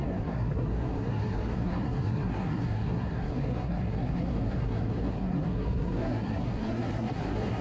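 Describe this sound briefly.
Steady road and engine noise inside the cabin of a car moving at highway speed.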